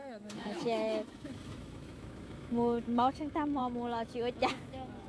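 Toyota Hilux pickup's engine starting about half a second in, then idling steadily.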